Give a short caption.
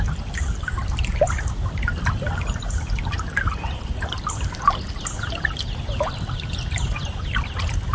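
A small creek babbling faintly: a steady trickle of many small plinks and splashes, with a low rumble underneath.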